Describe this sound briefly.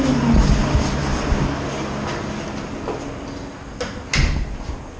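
Steady hum of a hotel ice machine and vending machine running in a small room.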